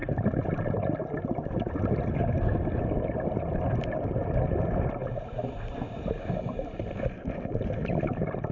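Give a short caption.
Underwater sound heard through a GoPro housing: a steady low rush of water.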